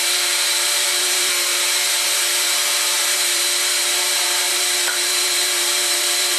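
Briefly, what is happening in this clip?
Router spinning a bearing-guided pattern bit in a router table.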